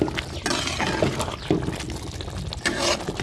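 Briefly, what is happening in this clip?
Ladle stirring chicken in a pan of simmering gravy, with irregular scrapes and clinks against the pan over a steady bubbling.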